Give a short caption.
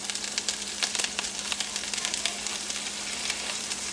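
Hamburger patties frying in oil in a skillet, sizzling steadily with a dense crackle of small pops.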